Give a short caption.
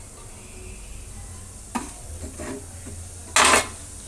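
A metal spoon clinking against a metal cooking pot while oil is spooned in for tempering.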